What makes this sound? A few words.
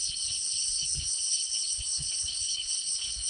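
insects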